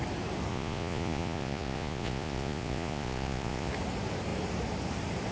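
Steady rushing noise of the water of Niagara Falls, an even roar with no breaks.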